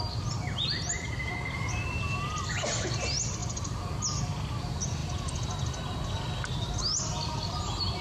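Small birds chirping, with short, quick rising chirps and a few held whistled notes repeating throughout, over a steady low background rumble.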